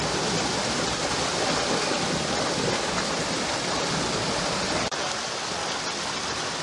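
Mountain stream rushing and cascading between boulders: a steady, loud wash of white water. About four and a half seconds in it cuts abruptly to a lighter flow with less low rumble.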